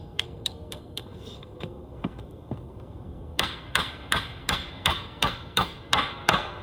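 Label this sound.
hammer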